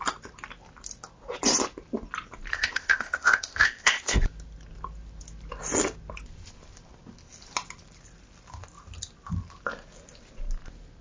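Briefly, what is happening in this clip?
Close-miked eating sounds: a person chewing and biting sticky, chewy food, with irregular wet mouth clicks and a few louder bites.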